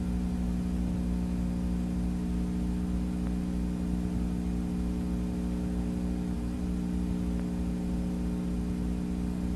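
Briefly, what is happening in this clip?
Steady electrical hum with even hiss from the playback of blank videotape, with no recorded program on it.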